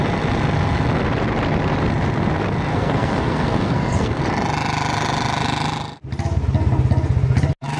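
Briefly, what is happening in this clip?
Wind rush and engine noise from a moving Royal Enfield Bullet motorcycle.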